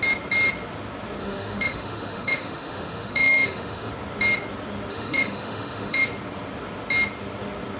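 Multimeter continuity buzzer giving about ten short high beeps at uneven intervals, one held longer near the middle, as the probe tip touches pads on a phone logic board. Each beep marks continuity on the supply lines that are still shorted, the VREG L15A and VREG BOB rails.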